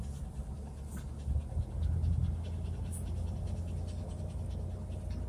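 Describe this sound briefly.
Steady low rumble of a car driving slowly on a paved lane, heard from inside the cabin, with faint scattered ticks.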